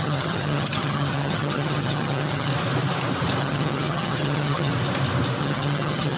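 A few light clicks and taps of a screwdriver and small loose screws on a laptop's plastic bottom cover, over a steady low room hum.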